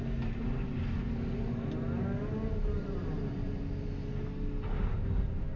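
Volvo EC300EL hybrid excavator's engine and hydraulics running under digging load, heard from inside the cab, the machine's tone shifting in pitch about halfway through as the bucket of rock is dumped and the boom swings back.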